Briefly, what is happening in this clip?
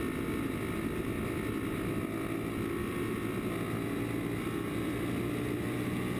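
Sport motorcycle engine running at steady high revs along a track straight, heard from an onboard camera on the bike.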